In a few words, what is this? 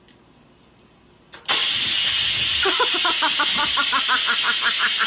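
rice cooker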